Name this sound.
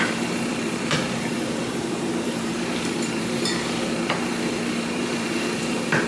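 cutlery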